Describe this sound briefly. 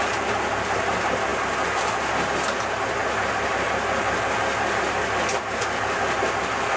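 A fishing boat's engine running steadily: a loud, continuous mechanical drone with a few light knocks.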